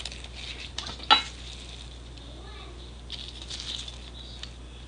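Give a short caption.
Soft crinkling of plastic card sleeves and top loaders being handled.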